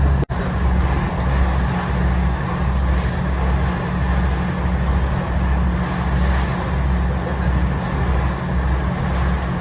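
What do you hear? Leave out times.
A cruise boat's engine running with a steady low hum, over an even hiss of water rushing past the hull.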